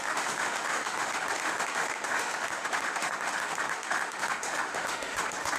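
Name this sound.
applause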